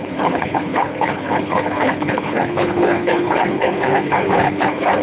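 Ground mustard paste being worked through a metal mesh strainer into a stainless steel bowl: irregular metallic scraping and tapping, several strokes a second.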